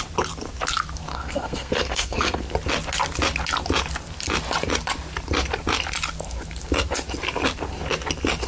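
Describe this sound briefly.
A person chewing spicy napa cabbage kimchi with rice and roasted seaweed close to the microphone, with many sharp, wet crunches all the way through.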